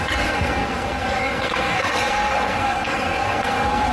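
Ice hockey game in play on an indoor rink: a steady wash of rink noise broken by several sharp knocks of sticks and puck.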